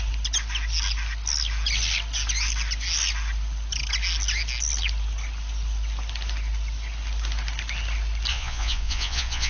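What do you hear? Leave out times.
A swiftlet colony twittering: many birds giving rapid, overlapping high chirps and trills without a break. This is the 'suara inap' roosting call that swiftlet farmers play to draw birds in and make them settle. A steady low hum runs underneath.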